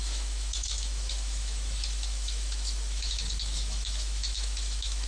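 Computer keyboard typing: key clicks in short, irregular runs as an email address is entered, over a steady low hum.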